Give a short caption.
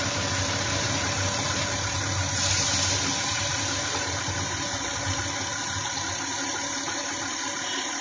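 Audi car engine idling steadily after a PCV modification.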